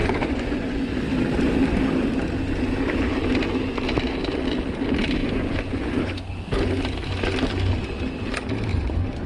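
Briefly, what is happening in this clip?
Mountain bike descending a gravel trail: tyres rumbling and rattling over loose stones.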